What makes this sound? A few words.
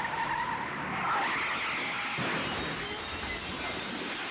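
car tyres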